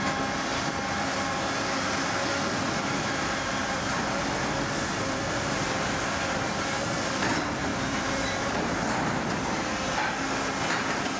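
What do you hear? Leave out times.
Volvo EC 950F excavator's diesel engine running steadily under load while its hydraulic scrap shear bites into and crushes sheet-metal scrap.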